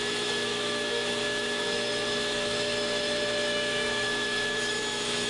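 Table saw running with no cut, its blade spinning freely between rip cuts and giving a steady hum.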